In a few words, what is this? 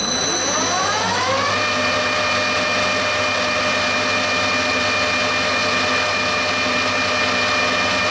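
lathe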